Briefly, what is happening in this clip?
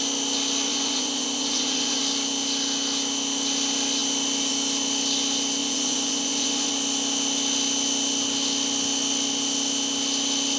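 Electric pressure washer running steadily: its motor and pump give a constant hum and high whine, under the hiss of the water jet spraying through the radiator's fins.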